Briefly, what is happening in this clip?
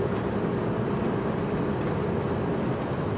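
Steady cabin roar of an Airbus A380 on final approach, the airflow and engine noise heard from inside the passenger cabin.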